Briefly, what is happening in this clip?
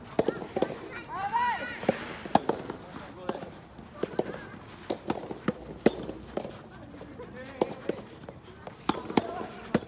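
Soft-tennis play: frequent sharp pops of rackets striking the soft rubber balls and balls bouncing on the court, some from neighbouring courts.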